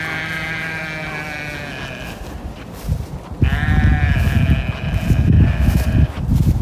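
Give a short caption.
Zwartbles sheep bleating: three long, drawn-out calls one after another.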